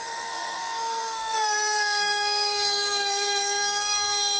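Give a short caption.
Milwaukee M18 FUEL cordless compact router starting up and running with a steady high whine, its roundover bit cutting a quarter-round along the edge of a board.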